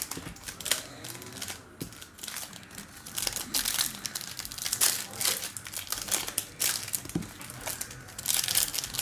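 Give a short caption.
Wrappers of 2021 Bowman Chrome baseball card packs crinkling and tearing as packs are ripped open and handled one after another, in irregular bursts.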